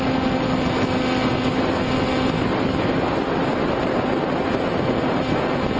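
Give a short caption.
Electric motor and propeller noise of an FPV model aircraft in flight, heard through its onboard camera.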